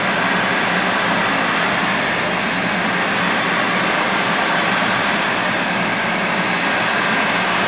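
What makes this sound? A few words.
heat gun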